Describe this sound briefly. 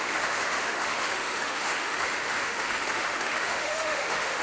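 A congregation applauding steadily, with a few faint voices over the clapping.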